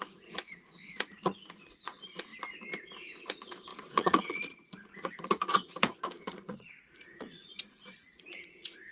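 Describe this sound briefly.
Plastic clicks, rattles and knocks from hands unplugging wiring connectors and handling air intake parts in a car engine bay.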